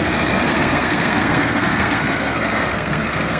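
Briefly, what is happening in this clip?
Single-cylinder 5 hp diesel engine of a roller-type cylinder lawn mower running steadily as the mower is pushed across the lawn.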